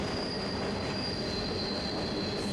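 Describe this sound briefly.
BNSF intermodal train's double-stack container well cars rolling past steadily, a continuous rumble of steel wheels on rail, with thin high-pitched squeals from the wheels coming and going now and then.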